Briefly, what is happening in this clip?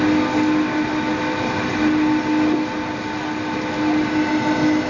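Cabin noise inside a Boeing 757-204 taxiing, heard from over the wing. Its Rolls-Royce RB211 engines run at taxi power: a steady, loud rushing hum with several held tones, the lowest swelling and fading slightly.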